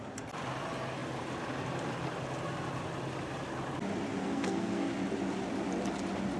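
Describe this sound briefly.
Outboard boat motors running on the water, a steady engine hum with water noise.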